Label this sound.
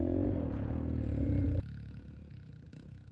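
dirt bike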